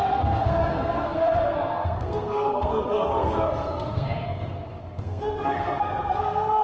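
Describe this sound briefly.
Basketball game in a reverberant gym.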